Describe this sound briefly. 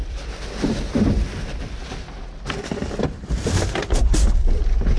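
Plastic bags and cardboard rustling and crinkling as trash is rummaged through and shifted by hand, with a few dull thumps.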